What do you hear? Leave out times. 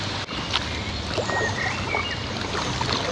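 Packraft paddling on a river: paddle strokes splashing over the steady rush of flowing water, with a few sharp knocks. Short bird chirps come several times.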